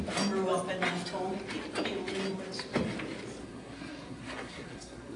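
Rubber spatula stirring wet grated-zucchini fritter batter in a glass mixing bowl, with small scrapes and clicks and one sharper knock about two and a half seconds in. Low, indistinct talk in the first half.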